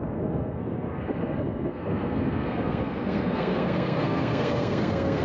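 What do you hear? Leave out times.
Boeing 777-300ER passing low overhead on landing approach with gear down: the jet noise of its two GE90-115B turbofans swells and gets brighter as it comes over. Whining tones slide down in pitch as it passes.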